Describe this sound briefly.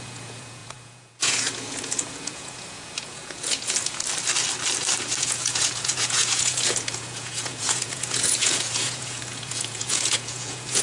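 Thin disposable plastic gloves crinkling and rustling as gloved hands work food, with a few sharper clicks along the way.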